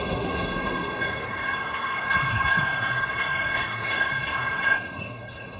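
Railroad grade-crossing warning bell ringing with gates down and lights flashing, striking about twice a second, after a second or so of road traffic noise. The bell drops sharply in level near the end.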